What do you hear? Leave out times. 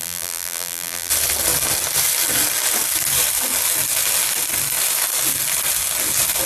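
Chopped onions, curry leaves and ginger-garlic paste sizzling steadily in coconut oil in a nonstick frying pan, stirred with a wooden spatula that scrapes and taps against the pan now and then.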